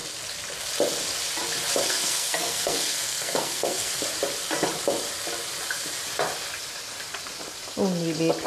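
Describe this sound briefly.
Vegetables stir-frying in a hot stainless steel pot, a steady sizzle that swells as fresh carrot and cabbage go in, with quick clicks and taps of metal tongs against the pot as they are stirred.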